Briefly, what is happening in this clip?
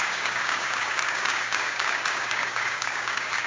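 A church congregation applauding steadily.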